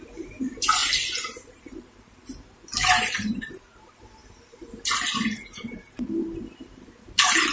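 Milk poured from a cup into a non-stick kadai: four short, faint splashing pours about two seconds apart.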